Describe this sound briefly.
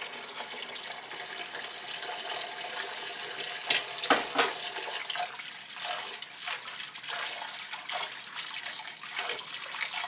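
Tap water running into a steel bowl of soaked split soybeans while hands swish and rub the beans to loosen their hulls.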